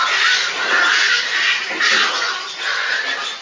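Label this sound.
cattle egret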